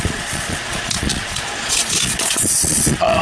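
Metal clamp-lid tobacco tin being unlatched and opened: a few sharp metallic clicks from the wire bail clasp and lid, then a short hiss about two and a half seconds in as the lid comes off.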